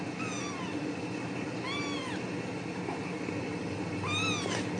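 Ragdoll kitten meowing three times, short high meows that each rise and fall in pitch, the first one fainter: a kitten mewing to be let out of its pen.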